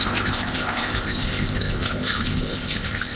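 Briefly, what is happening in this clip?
Liquid pouring steadily.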